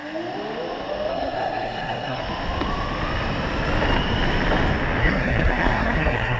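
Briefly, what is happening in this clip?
Electric scooter's motor whining as it pulls away, the pitch rising briefly, dropping.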